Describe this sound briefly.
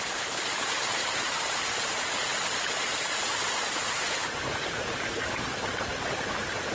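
Steady rush of running water at a volcanic hot-spring site, from a stream spilling over rocks and a spring pool bubbling with rising gas.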